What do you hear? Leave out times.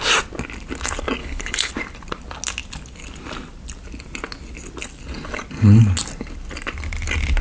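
Close-up chewing and crunching of sauced fried chicken eaten with rice: a string of small crisp crackles from the fried coating mixed with chewing.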